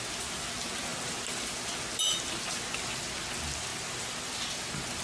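Steady rain falling outside an open window, an even hiss. About two seconds in, a short high ringing clink.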